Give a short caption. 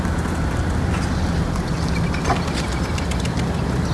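Chickens clucking as they forage.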